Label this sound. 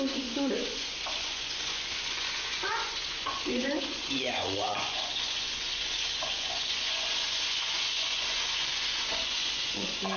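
frying fish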